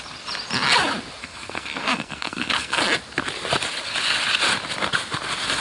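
Zipper on a hiking backpack being opened in a few short, rasping pulls, with nylon fabric rustling as a compartment is emptied.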